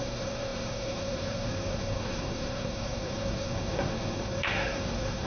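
Snooker cue tip striking the cue ball with a faint click about four seconds in, then a sharper click a little over half a second later as the cue ball hits the pink. A steady electrical hum runs underneath.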